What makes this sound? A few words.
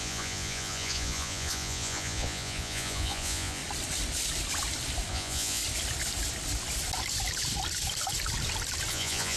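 stream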